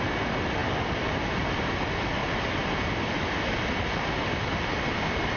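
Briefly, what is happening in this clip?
Radio-controlled model plane in flight, heard from a camera mounted on board.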